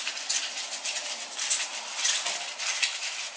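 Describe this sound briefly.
Plastic fruit packaging crinkling and rustling in quick, irregular crackles as small oranges are pulled out of their yellow mesh wrapping, with light knocks of fruit being handled and set down.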